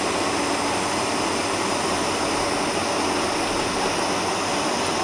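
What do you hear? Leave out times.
Cabin noise inside a Boeing 747-400 taxiing, heard from a window seat over the wing: its four jet engines at taxi power and the cabin air make a steady rushing hum with faint steady tones in it.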